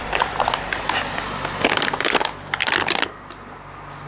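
Foil freeze-dried meal pouch crinkling and crackling as it is pulled open, in a run of rustling bursts over about three seconds.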